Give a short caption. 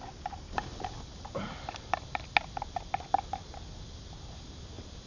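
A spoon clinking and scraping in a metal camp cup while cornmeal batter is stirred.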